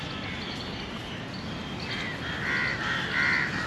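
A crow cawing: several short, quick caws in the second half, over a steady murmur of background noise.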